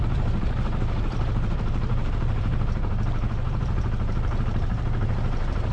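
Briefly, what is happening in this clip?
Engine of a 1968 Westerly Cirrus sailing yacht running steadily, a constant low drone with a hiss of water over it.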